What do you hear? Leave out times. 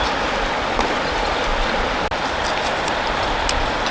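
Steady rush of a shallow river running over stones, with a few scattered sharp clicks of chewing.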